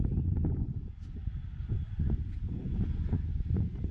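Wind buffeting the camera's microphone: a loud, gusting low rumble that rises and falls.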